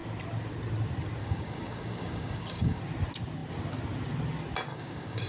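Eating sounds: small wet clicks and smacks of chewing and of chicken meat being pulled apart by hand, with a sharper click about four and a half seconds in, over a steady low hum.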